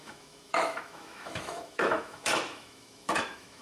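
Metal kitchenware knocking: a tin can clanking against a cooking pot as canned diced tomatoes are emptied into it, about six sharp clanks in four seconds.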